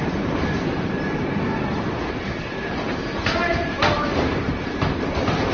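Car assembly-line machinery noise: a steady clattering rumble, with two sharp clanks that ring briefly, the louder one about three and a half seconds in.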